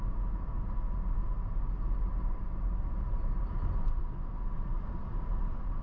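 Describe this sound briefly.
Steady road and engine rumble of a car driving on a paved main road, heard from inside the car, with a thin steady whine above it.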